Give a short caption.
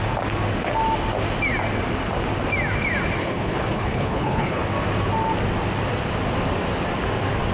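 Busy city street traffic: a steady low hum of vehicles running.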